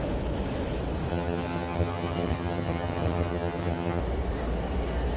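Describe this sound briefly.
Washington Metro subway train running, heard from inside the car: a steady, loud rumble of wheels on rail.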